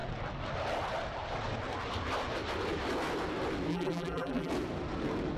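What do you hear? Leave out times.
F-15 fighter's twin jet engines running with a loud, steady roar.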